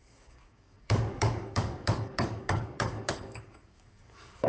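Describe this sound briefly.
Hammer striking a brass rod held down inside an engine part clamped in a bench vise, driving out a stuck piece. There are two strikes.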